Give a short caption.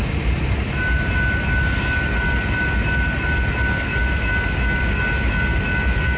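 Train rolling through a railroad crossing: a steady low rumble, with a few faint ticks.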